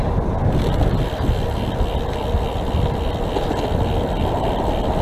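Steady wind rush over the microphone and low rumble of tyres on the road from an electric bicycle in motion.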